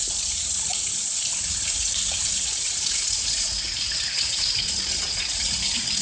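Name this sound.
water spigot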